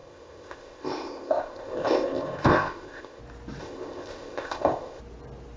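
Handling noise as the cap of a glass sauce bottle is twisted loose with a rubber jar-opener pad: a few light knocks and rubbing, one loud knock about two and a half seconds in and a smaller one a couple of seconds later.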